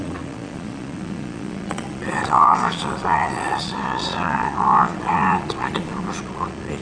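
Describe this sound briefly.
A faint whispered voice over a steady low hum.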